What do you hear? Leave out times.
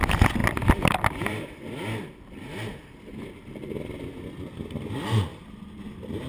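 Kawasaki SX-R 800 stand-up jet ski's two-stroke engine revving up and down in shallow water.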